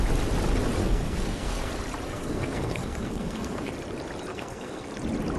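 A forest stream running, a steady rush of water. It grows quieter through the middle and swells again near the end.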